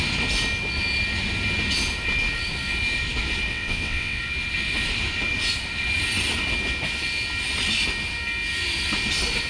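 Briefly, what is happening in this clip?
Freight train rolling past: a steady rumble and clatter of wheels on rail as the cars go by, with scattered clanks and a steady high-pitched tone throughout.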